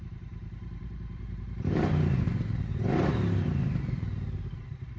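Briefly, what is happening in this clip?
A Triumph Bonneville Bobber's 1200cc parallel-twin engine idling through a decatted Vance & Hines exhaust.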